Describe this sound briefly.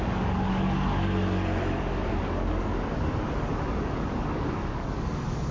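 Road traffic on a city street: cars running steadily.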